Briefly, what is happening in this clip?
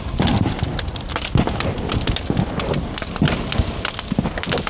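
Bonfire of wooden pallets crackling, with irregular sharp pops and a few louder cracks that carry a low thud.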